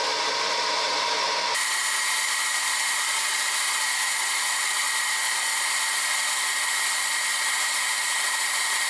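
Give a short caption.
Vintage Wear-Ever Popcorn Pumper electric hot air popper running: its blower motor gives a steady whirring hum with a high whine.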